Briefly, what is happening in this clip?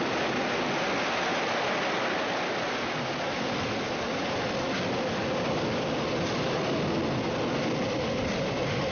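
Long container freight trains behind electric locomotives running through a station at speed: a steady, loud clatter of wheels on rail with clickety-clack over the joints and a thin, steady whine running through it.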